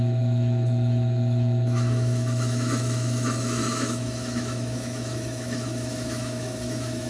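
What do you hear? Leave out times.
Tormek T4 wet grinder's motor humming steadily while the blade of a Maxam hunting knife is ground against its turning stone.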